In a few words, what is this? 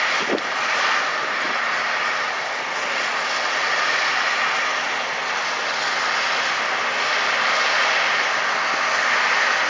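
cotton picker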